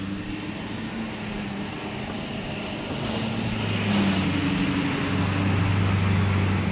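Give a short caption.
Pickup truck towing a trailer driving past on the street.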